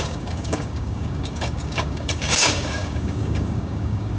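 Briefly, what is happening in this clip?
Hand-handled Craftsman radial arm saw blade guard clicking and rattling against the saw's metal parts as it is worked free.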